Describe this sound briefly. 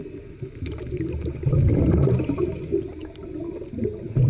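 Muffled underwater sound of water churning around a submerged camera.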